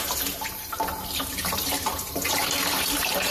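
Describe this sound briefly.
Thin stream of water pouring from the drain hole at the bottom of a chrome sink trap and splashing into a plastic bucket as the clogged trap is flushed.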